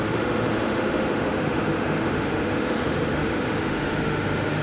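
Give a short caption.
An engine idling steadily, an even hum that does not change.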